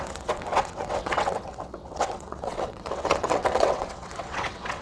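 Rustling and crinkling of a diamond-painting canvas and its paper cover sheets being handled by hand, in irregular crackles.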